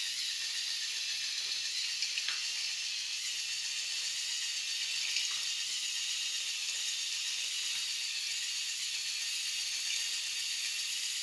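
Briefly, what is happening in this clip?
LEGO Technic 42055 bucket wheel excavator running on its Power Functions XL motor: a steady high-pitched whir of the motor and plastic gears.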